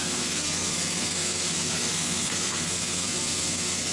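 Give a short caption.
Wet curry masala sizzling in hot olive oil in a stainless-steel pot: the spices toasting in the oil, the first stage of the curry.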